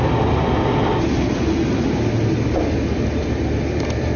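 Train departing: a WAP7 electric locomotive and then passenger coaches roll past, with a steady low rumble of wheels on rails. A single sharp knock comes about two and a half seconds in.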